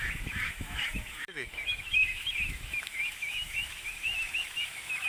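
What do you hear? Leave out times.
A flock of young ducks calling, many short high calls in quick succession.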